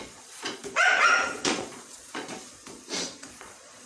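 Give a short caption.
Irregular sharp knocks and slaps from parotta making in a kitchen.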